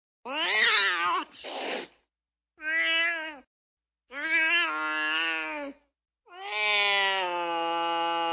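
Recorded cat calls played back from a cat-sounds phone app: a wavering yowl, then shorter meows with short silent gaps between them, and finally one long drawn-out yowl lasting over three seconds.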